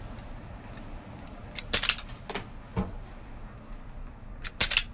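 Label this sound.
wire stripper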